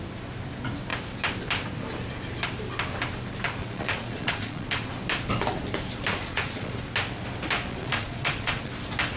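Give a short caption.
Chalk writing on a blackboard.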